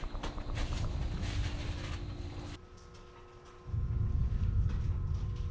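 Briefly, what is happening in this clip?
Deep rumbling swells that rise and fade several times over a steady low hum.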